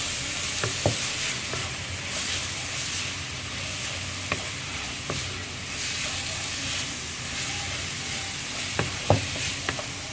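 Shredded cabbage and carrot sizzling in a nonstick wok while a wooden spatula stirs and tosses it, with steady frying hiss and scattered light knocks of the spatula against the pan, the loudest a little past the middle.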